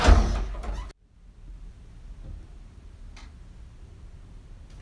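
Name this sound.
closet door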